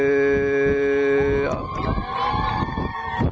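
A man's voice chanting through a microphone, holding one long steady note that breaks off about halfway, followed by a rougher, wavering vocal stretch.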